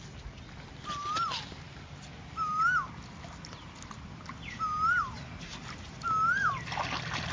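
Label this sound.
bird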